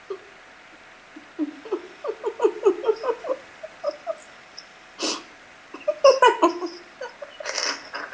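Laughter: giggling in short rapid pulses begins about a second in and grows into fuller laughing with breathy bursts.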